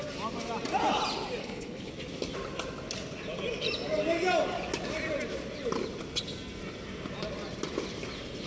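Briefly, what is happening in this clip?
Tennis racquets striking the ball in a rally.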